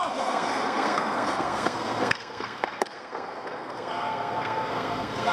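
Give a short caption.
Hockey skates on rink ice.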